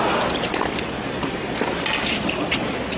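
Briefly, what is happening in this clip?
Tennis rally on a hard court.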